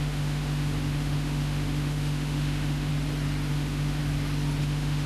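Steady low hum with an even hiss over it; it holds unchanged at the same level throughout.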